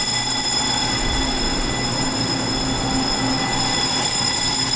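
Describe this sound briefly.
Electric multiple-unit commuter train standing at the platform, its onboard equipment giving a steady hum with a high, even whine.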